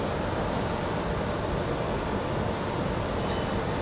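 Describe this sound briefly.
Steady outdoor rumble and hiss.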